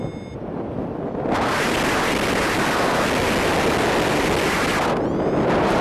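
Wind buffeting the microphone of a paraglider pilot's camera in flight: a loud rushing that drops away for about a second and a half at the start and briefly again about four and a half seconds in.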